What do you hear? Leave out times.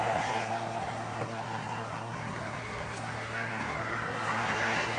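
A car driving at steady speed: a constant low engine hum under even road and tyre noise.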